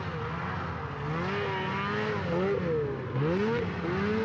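Snowmobile engine running and revving, its pitch repeatedly rising and falling as the throttle is opened and eased off.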